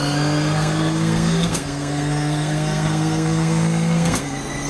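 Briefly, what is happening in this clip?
Nissan GT-R GT3's twin-turbo V6 race engine at full throttle from inside the cockpit, its pitch climbing steadily through the gears with four quick upshifts, each a sharp crack and a drop in pitch.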